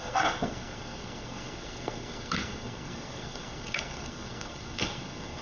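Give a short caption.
A handful of soft, separate taps and clicks as a block of butter is worked off its wrapper into a plastic mixing bowl with a silicone spatula.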